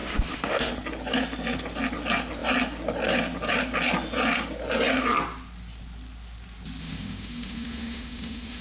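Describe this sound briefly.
Butter sizzling in a nonstick frying pan, with scattered clicks and taps.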